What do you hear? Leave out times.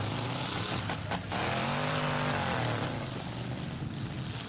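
Several V8 demolition-derby cars revving hard at once, their engine pitches repeatedly rising and falling as they accelerate, over a heavy rush of noise, with a few brief sharp knocks.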